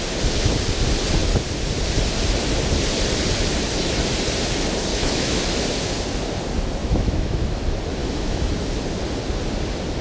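Water pouring over a concrete dam spillway, a steady rush of churning white water with a deep rumble, mixed with wind buffeting the microphone. The hiss thins a little about halfway through.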